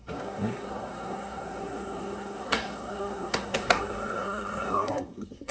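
DeLonghi Autentica bean-to-cup coffee machine's pump running with a steady hum while it rinses itself during shutdown, with a couple of sharp clicks. About five seconds in the hum drops in pitch and stops, and a lower hum starts again just before the end.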